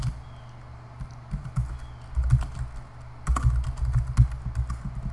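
Typing on a computer keyboard: irregular key clicks as a line of code is edited.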